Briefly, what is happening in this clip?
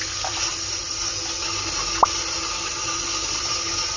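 Water running steadily from a kitchen tap into a sink, with a few sharp knocks.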